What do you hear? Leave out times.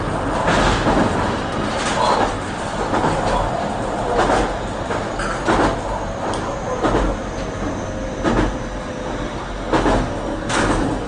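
Inside a JR Kyushu BEC819 DENCHA battery electric train carriage.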